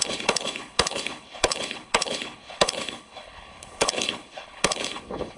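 A string of eight gunshots in quick succession, most about half a second apart, with a gap of over a second before the last two. The rounds are fired during a timed practical shooting stage that begins at the shot-timer beep.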